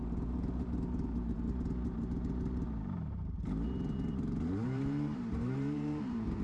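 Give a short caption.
Snowmobile engine revving up and down repeatedly under throttle, with steady stretches at high revs.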